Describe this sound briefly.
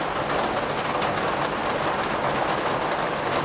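Cream being poured from a carton into a stainless-steel saucepan.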